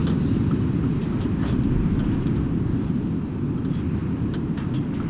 Puerto Percy, Región de Magallanes y de la Antártica Chilena, Chile - storm log - abandoned house
Puerto Percy, abandoned house, loose roof, wind SW 8km/h
Campamento Puerto Percy, build by the oil company ENAP in 1950, abandoned in 2011.
6 March 2019, 11:30